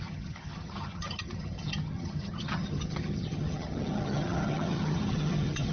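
Puppies eating off a broken ceramic plate on dirt ground, with scattered light clicks and clinks of the plate. A steady low hum runs underneath and is the loudest sound.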